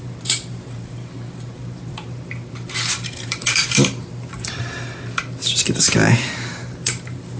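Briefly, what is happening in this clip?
Clicks and light metallic clinking of SIG SG 553 rifle parts, the upper receiver and barrel assembly, being turned over and handled by hand.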